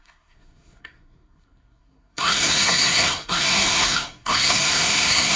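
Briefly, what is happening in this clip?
Countertop food processor running in pulses, puréeing a jerk chicken marinade of onion, ginger, jalapeño and soy sauce: two short bursts.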